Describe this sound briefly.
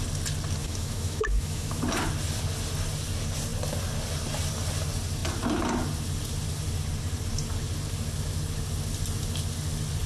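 Potato wedges frying in oil in a nonstick frying pan, with a steady sizzle. Now and then tongs knock and scrape against the pan as the pieces are moved.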